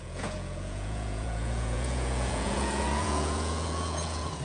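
Ford Ranger pickup's engine under hard throttle, the truck stuck in second gear, its note climbing steadily in pitch and loudness for about three seconds before easing off near the end, with a faint whine above it.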